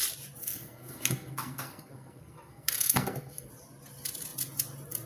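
Small kitchen knife cutting through a fresh apple held in the hand: a series of short clicks and snaps, the loudest a little past halfway.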